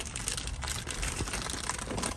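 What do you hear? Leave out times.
Clear plastic shipping bag crinkling as hands pull and stretch it open around a boxed adapter.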